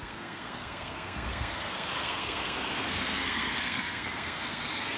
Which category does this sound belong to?
Sound effects > Vehicles